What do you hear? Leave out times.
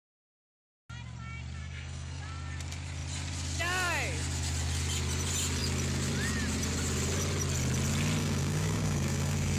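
The 351 V8 engine of a Jeep CJ7 works hard under load as the Jeep climbs a steep dirt hill.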